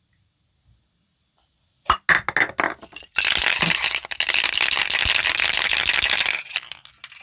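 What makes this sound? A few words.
spray can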